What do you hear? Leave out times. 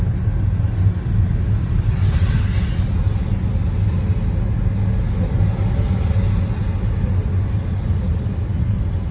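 Car's engine and tyres making a steady low rumble heard from inside the cabin while driving slowly.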